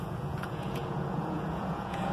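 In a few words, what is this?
background noise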